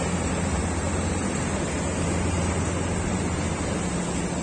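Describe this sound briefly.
Small waves washing onto a sandy beach, with wind buffeting the microphone.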